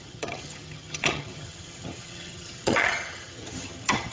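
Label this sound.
turntable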